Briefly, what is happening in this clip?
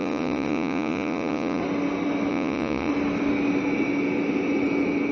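Robot vacuum cleaner running on a carpet: a steady whir with a constant low hum and a faint high whine.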